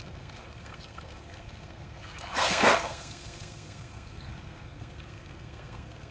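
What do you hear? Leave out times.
Small, gentle waves lapping at a sandy, rocky shore in a few short washes.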